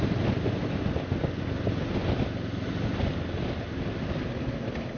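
Wind rushing and buffeting against the microphone of a rider on a moving motorcycle.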